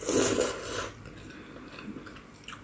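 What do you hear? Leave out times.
Close-miked eating of instant ramen.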